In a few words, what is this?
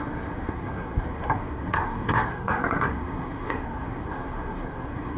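object handling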